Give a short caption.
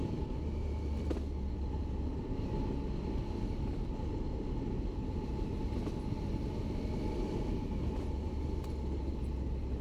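Adventure motorcycle riding along at a steady pace: the engine runs steadily under a constant whine, with heavy wind rumble on the microphone that gusts louder a couple of times.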